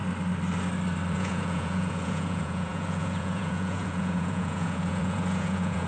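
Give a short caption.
Tracked mini rice combine harvester's engine running steadily with a strong low hum while it unloads grain through its raised auger into a trolley.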